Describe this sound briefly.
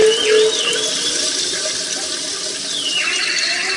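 Electric router milling a groove into a gypsum plasterboard sheet.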